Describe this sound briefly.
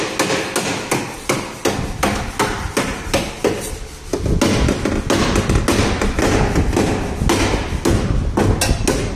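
Repeated hammer blows on metal.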